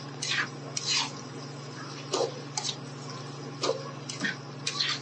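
Spatula scraping and stirring chicken and vegetables around a ridged nonstick pan, in irregular strokes about one every half second to a second, over a steady low hum.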